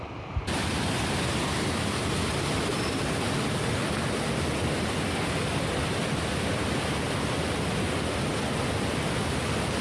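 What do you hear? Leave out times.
Steady rush of water from a waterfall and stream.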